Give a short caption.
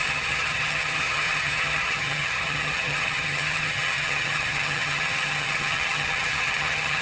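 Honda CBR600 inline-four engine running at a steady cruising speed, with wind rushing past, as picked up by a helmet-mounted camera. The engine note and the wind hold constant, with no revving up or down.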